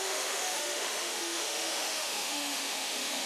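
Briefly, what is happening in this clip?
Procharged LSX 376 V8 in a C6 Corvette making a full-throttle pull on a chassis dyno.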